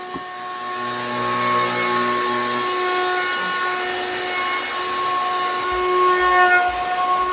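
Festool OF 1400 plunge router with a wide spoilboard surfacing bit, running steadily and cutting as it is pushed across a pine slab in a flattening jig: a constant motor whine over the noise of the cut, briefly louder about six and a half seconds in.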